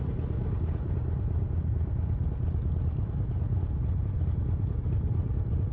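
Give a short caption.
Harley-Davidson Fat Boy's V-twin engine running steadily at low speed as the motorcycle rolls slowly.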